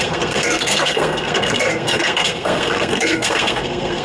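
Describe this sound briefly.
Coins dropped one after another into the payment slot of a coin-operated luggage locker, a quick run of metallic clinks and rattles, paying the overtime charge.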